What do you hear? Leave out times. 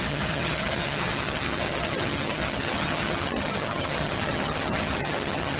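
Steady rushing noise at a fairly loud level.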